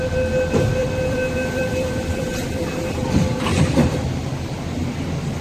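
A steady door-closing warning tone sounds for about three seconds while the train doors and platform screen doors slide shut, meeting with a few knocks about three and a half to four seconds in. Under it, the standing MTR East Rail Line train hums steadily.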